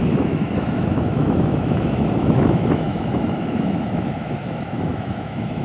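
Boeing 737-700's CFM56-7B jet engines running as the airliner rolls along the runway: a steady low rumble.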